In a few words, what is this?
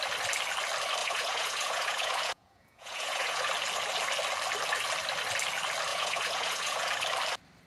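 water spray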